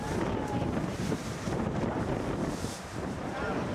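Wind buffeting the microphone in a steady rumble, with faint voices of people talking further off, briefly near the start and again near the end.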